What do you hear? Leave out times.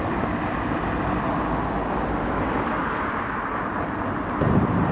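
High-reach demolition excavator running steadily, its engine and hydraulics giving a constant hum under a wash of noise.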